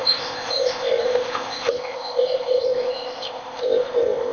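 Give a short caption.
Outdoor birdsong.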